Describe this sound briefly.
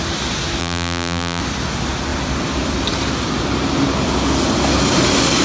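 Highway traffic on a wet road, with coaches, cars and trucks driving past: a steady low engine rumble and a tyre hiss on the wet surface. The hiss swells and fades several times as vehicles go by.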